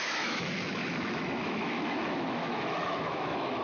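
Loud, steady roar of a jet fighter making a low, fast pass overhead.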